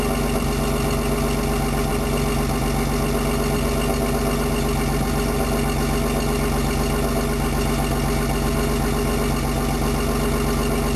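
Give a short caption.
1986 BMW 525e's straight-six engine idling, just after starting.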